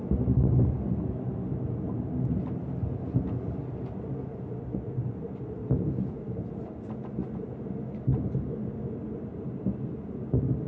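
Fireworks shells bursting overhead at a distance: a quick cluster of booms about half a second in, then single sharp bangs every two seconds or so, over a steady low rumble.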